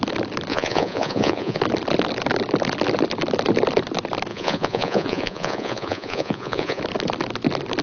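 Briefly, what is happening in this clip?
Steady, dense crackling patter of fine drizzle drops on the trail camera's microphone housing.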